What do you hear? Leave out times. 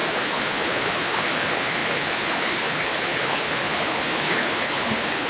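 Steady, unbroken rush of a waterfall pouring into a rock-walled river pool, heard from down in the water close by.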